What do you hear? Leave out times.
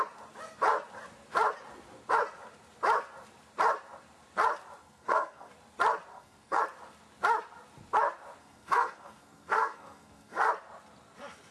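Belgian Malinois barking steadily at the helper in the blind, the hold-and-bark (guarding bark) of Schutzhund protection work.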